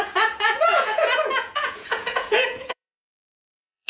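A man and woman laughing and chuckling, with a little talk mixed in, then a sudden cut to dead silence. About four seconds in, a single bright ding starts ringing.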